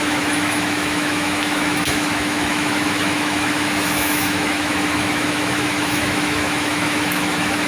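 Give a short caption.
Steady hum and hiss of an electric fan running, with one low steady tone under it. A few faint clicks of a metal fork on a plate.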